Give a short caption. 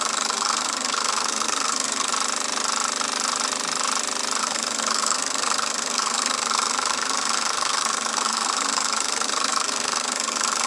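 A film projector running: a steady, loud mechanical rattle and hum with no change throughout.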